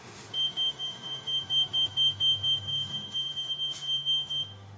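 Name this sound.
elevator beeper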